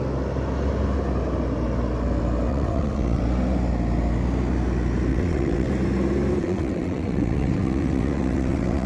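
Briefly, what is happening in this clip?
JCB backhoe loader's diesel engine working hard as its front bucket pushes soil and rock along a dirt road, steadily growing louder as the machine draws close.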